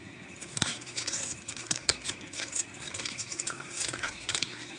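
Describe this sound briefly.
Freezer frost being bitten and chewed.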